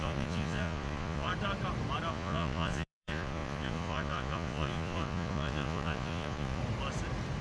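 A man speaking at length into a cluster of microphones, over a steady low rumble. The audio drops out completely for a moment about three seconds in.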